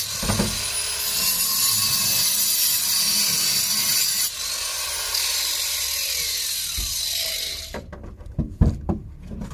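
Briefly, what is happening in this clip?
A power tool cutting, running continuously with a few brief dips.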